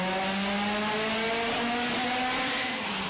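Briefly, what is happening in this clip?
Mitsubishi Lancer Evolution's turbocharged four-cylinder engine at full throttle on a chassis dynamometer, revs climbing steadily through a dyno pull.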